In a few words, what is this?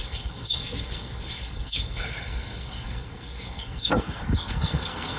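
bird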